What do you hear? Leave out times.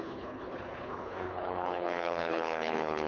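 Propeller-driven aerobatic airplane engine flying past, its note sliding down in pitch as it passes.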